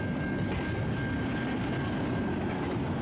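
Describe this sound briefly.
Freight train of double-stack intermodal container cars rolling steadily past at speed, a dense rumble with wheels clicking over the rail joints. A steady thin high tone runs under it throughout.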